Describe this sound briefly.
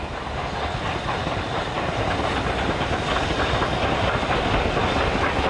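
BR Standard Class 4MT 2-6-0 steam locomotive hauling a passenger train past, working uphill under steam, with the coaches' wheels clattering over the rail joints.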